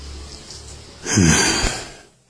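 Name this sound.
breathing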